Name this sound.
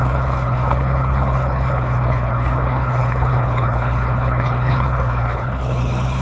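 tractor engine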